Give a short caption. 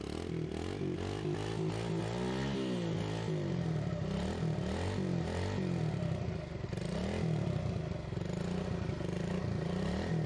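Kawasaki mini dirt bike engine revving repeatedly, its pitch climbing and dropping with each blip of the throttle.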